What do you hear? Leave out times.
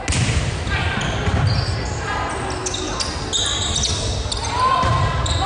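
Volleyball rally in a gym: a few sharp smacks of hands and arms on the ball.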